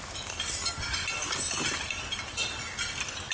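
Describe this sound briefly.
Scattered, irregular clinks of cutlery and dishes from a room of diners, over low steady room noise.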